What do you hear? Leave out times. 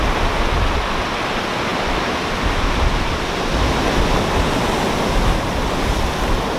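Rough sea surf breaking and washing in, a dense steady rush that swells a little with each wave, with wind rumbling on the microphone.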